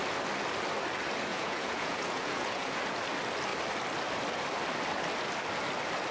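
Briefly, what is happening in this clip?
Shallow river rapids rushing over rocks, heard from right at the water's surface: a steady, unbroken splashing rush.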